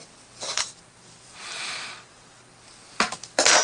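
Small metal hand tools (picks and tweezers) clicking and clinking as they are handled on a wooden tabletop: one click about a second in, a faint hiss in the middle, then a quick run of sharp clicks near the end.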